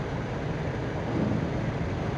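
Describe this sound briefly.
Conveyor belt running over its rollers, a steady mechanical rumble that holds at an even level.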